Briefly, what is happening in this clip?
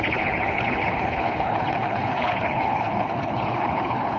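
Sound-art soundtrack of amplified natural sound.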